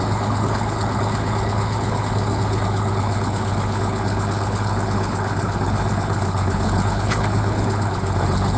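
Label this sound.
tractor engine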